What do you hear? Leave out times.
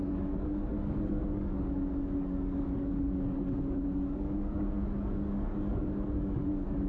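Jet ski engine running steadily at cruising speed under a constant rush of wind and water.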